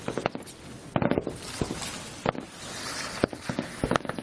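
Aerial fireworks shells bursting in an irregular string of sharp bangs, roughly one every half second to second, with a loud cluster of several bangs about a second in.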